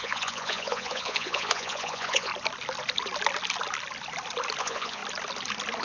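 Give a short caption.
Shallow rocky stream running over a low stone ledge in a small cascade: a steady trickling rush of water with many small splashes.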